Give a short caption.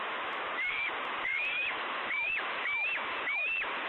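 Juvenile bald eagle calling from the nest.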